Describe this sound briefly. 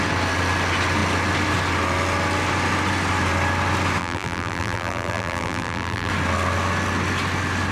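Tractor engine running steadily under load while pulling a working New Holland big square baler.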